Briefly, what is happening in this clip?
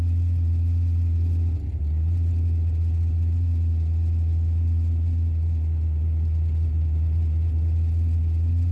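Car engine heard from inside the cabin on a drag-strip pass: a loud, steady low idle while staged.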